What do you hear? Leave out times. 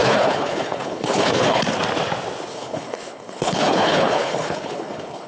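Argento Mephisto category F2 firework battery firing shot after shot.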